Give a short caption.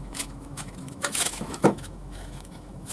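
Scissors snipping through a foam cup, with foam pieces rubbing and being set down on a wooden table: a long, irregular string of scratchy snips, crackles and light taps.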